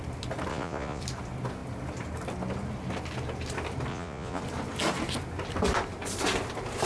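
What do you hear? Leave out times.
Rain falling steadily, with scattered drip ticks over a low steady hum.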